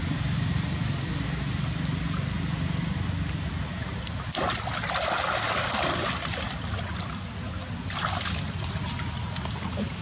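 Water splashing as monkeys thrash and wrestle in a pond, with a sharp knock and then the loudest splashing about halfway through, and another burst of splashing a few seconds later, over a steady low rumble.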